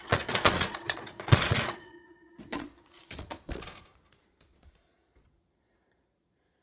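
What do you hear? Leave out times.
Irregular knocks, clicks and clattering of objects being handled and set down.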